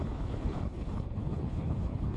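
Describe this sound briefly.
Loud, steady wind buffeting on the microphone.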